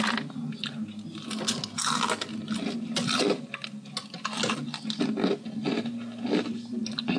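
A person chewing a mouthful of Froot Loops cereal close to the microphone: irregular crunches, with a few louder bites about one and a half, three and four and a half seconds in.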